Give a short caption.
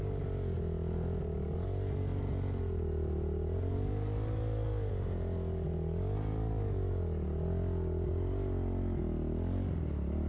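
Honda CRF dirt bike's single-cylinder four-stroke engine running at low speed, its revs rising and falling in repeated slow waves as the throttle is worked through shallow water.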